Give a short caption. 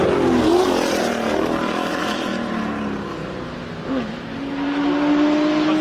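Ford GT40 Mk II's V8 racing past on track. The loud exhaust note climbs steadily under hard acceleration and drops away as the car passes, several times over.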